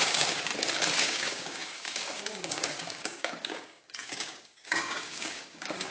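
Plastic bin bag and paper bag rustling and crinkling as they are pulled open and rummaged through, with glasses clinking among them.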